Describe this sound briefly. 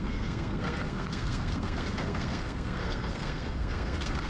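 Hardtail mountain bike rolling fast over dirt singletrack strewn with dry leaves: a steady tyre rumble with wind rushing on the microphone, and frequent sharp clicks and rattles from the bike over bumps.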